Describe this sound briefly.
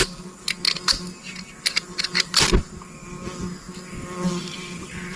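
Ferrocerium rod scraped hard over and over to throw sparks onto sawdust tinder: a harsh, rasping scrape in repeated spells.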